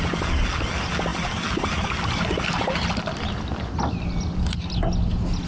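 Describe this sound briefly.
Lake water lapping against a fishing boat's hull over a steady low hum, with scattered clicks and knocks from a baitcasting rod and reel being handled.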